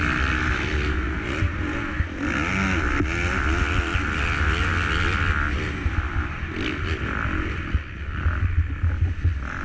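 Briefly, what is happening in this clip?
KTM SX-F 250 motocross bike's four-stroke single-cylinder engine racing hard. Its revs rise and fall.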